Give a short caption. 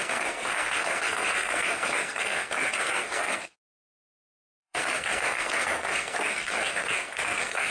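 Audience applauding: a steady, dense patter of many hands clapping.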